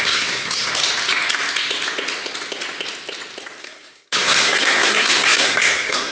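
A small audience applauding, hand claps dense at first and thinning out. The clapping cuts off suddenly about four seconds in, then starts again at full strength a moment later.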